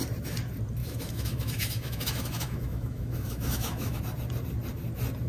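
Bristle paintbrush working acrylic paint onto canvas in soft, irregular rubbing strokes, over a faint steady low hum.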